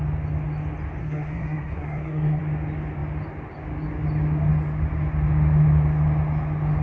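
Steady low engine hum over outdoor background noise, with a few faint high chirps about two seconds in.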